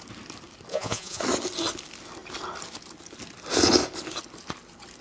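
Close-up eating sounds from a roasted sheep head: meat being torn apart by hand and sucked off the bone, with short crunches and wet mouth noises. The loudest is a brief sucking burst about four seconds in.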